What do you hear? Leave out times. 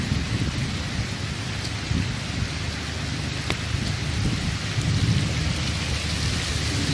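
Heavy rain falling.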